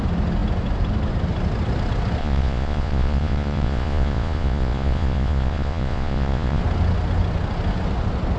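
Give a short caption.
Yamaha NMAX scooter riding in road traffic: its single-cylinder engine runs steadily under heavy wind rush on the camera's microphone.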